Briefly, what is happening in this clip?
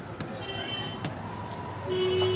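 Vehicle horns honking in street traffic: four short toots of the same steady pitch.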